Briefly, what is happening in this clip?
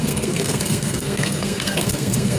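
Scattered small crackles and clicks of dry coconut husk fibres being picked and torn from the base of a coconut seedling by hand, over a faint steady low hum.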